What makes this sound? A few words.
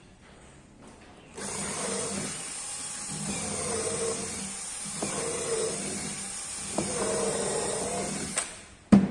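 power tool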